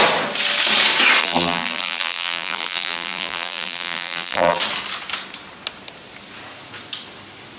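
A metal baking tray scraping and rattling against the oven rack as it is pulled out, then one loud clunk about four and a half seconds in.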